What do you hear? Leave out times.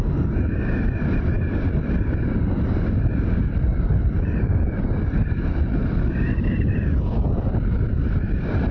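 Wind buffeting the microphone on a moving motorcycle, with the Honda XRM125 Fi's single-cylinder four-stroke engine running at cruising speed underneath.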